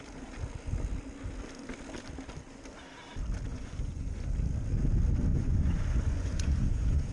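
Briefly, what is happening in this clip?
Electric mountain bike ridden on a dirt trail: tyres rolling and rattling over dirt and rocks.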